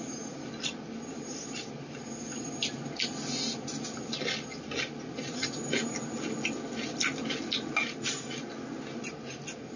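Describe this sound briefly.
Close-up eating sounds of a meal of fried egg, raw vegetables and rice eaten by hand: chewing and mouth clicks, with frequent light clinks and taps of fingers and food against a steel plate, over a steady low background hum.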